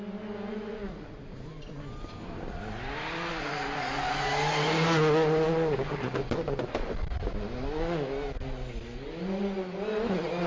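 Citroën C3 Rally2's turbocharged four-cylinder engine revving hard, its pitch swooping up and down through gear changes as the car comes through at speed. A rush of noise is loudest around four and a half seconds in and is followed by a quick run of sharp cracks. The revs climb and fall again near the end.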